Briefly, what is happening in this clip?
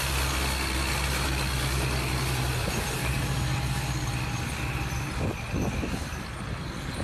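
Farm tractor with a track-sweeper attachment passing along the drag strip.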